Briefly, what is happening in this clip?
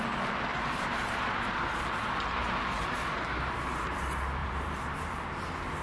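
Cars passing on a road one after another, each a swell of tyre and engine noise that rises and fades.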